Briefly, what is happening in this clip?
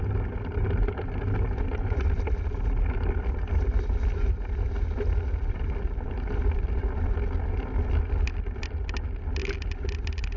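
Wind rumbling on the microphone over the rattle of a single-speed cyclocross bike being ridden over rough ground.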